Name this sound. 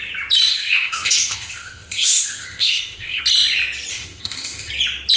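budgerigar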